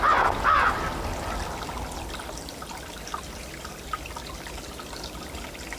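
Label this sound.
crow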